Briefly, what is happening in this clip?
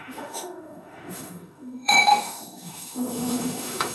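Hands kneading soft, crumbly gulab jamun dough in a stainless steel plate: irregular soft scraping and rubbing of dough and fingers against the metal.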